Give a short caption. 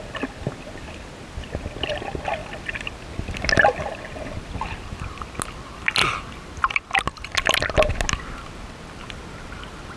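Water sloshing and gurgling around the GoPro in its waterproof housing during snorkeling, coming and going in irregular swells.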